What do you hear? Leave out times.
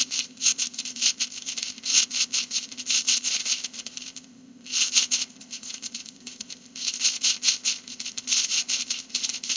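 Balls of a Hungarian Rings puzzle clicking and rattling as its rings are rotated, in bursts of rapid clicks with short pauses between them.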